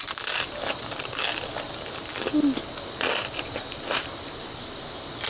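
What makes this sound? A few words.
chewing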